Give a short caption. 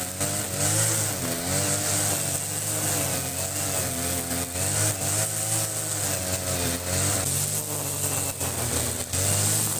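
Kawasaki TJ45 two-stroke brush cutter engine running at high speed while cutting overgrown grass. Its pitch dips and recovers over and over as the cutting head bites into the grass.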